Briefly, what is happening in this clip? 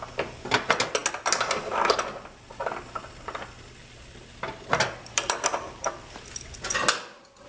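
Irregular metal clicks and clinks as a hand tool works at the brass service-valve fittings and caps of an air conditioner's outdoor condensing unit.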